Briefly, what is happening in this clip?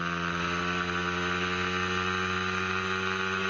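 Small mini moto race motorcycle engine running hard and continuously.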